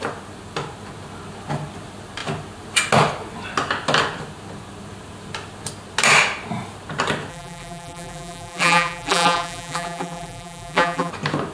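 Irregular clicks and knocks of hands working at the plastic interior trim of a Toyota RAV4's driver's door. A few of them are sharper and louder than the rest.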